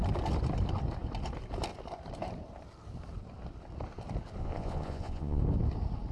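Downhill mountain bike riding fast over a dirt forest trail: low rumble and wind buffeting on the microphone, with frequent sharp clicks and rattles. The noise dies down near the end.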